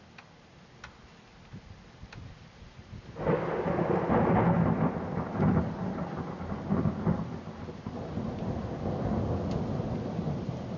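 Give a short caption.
Thunder from a supercell thunderstorm.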